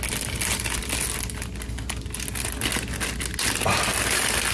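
Clear plastic zip-lock bag being pulled open and crinkled by hands, with faint rustling and a sharper crackle about three and a half seconds in.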